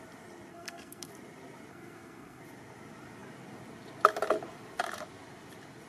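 A clear plastic cup dropped onto concrete pavement: two loud clattering knocks about a second apart, over a steady background hiss.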